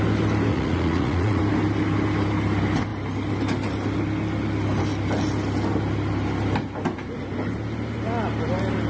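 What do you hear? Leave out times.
Backhoe loader's diesel engine running steadily.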